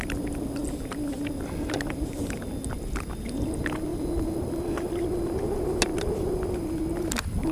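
A steady drone from a boat motor, its pitch wavering slightly, over wind rumble on the microphone and scattered small knocks and splashes. A loud thump comes just before the end.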